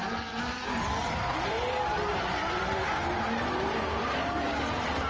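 Several D1 drift cars sliding in a close tandem 'drift train', their engines revving up and down over one another at high revs, with tyres squealing.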